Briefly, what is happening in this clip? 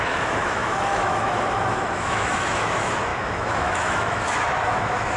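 Ice hockey play in an echoing indoor rink: skates scraping and carving on the ice, with a handful of sharp clacks of sticks and puck hitting.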